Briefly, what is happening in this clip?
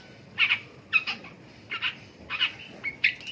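Long-tailed shrike (pentet) singing.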